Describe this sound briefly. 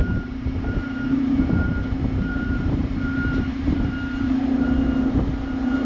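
Oshkosh Striker fire truck reversing, its backup alarm beeping steadily over the diesel engine running.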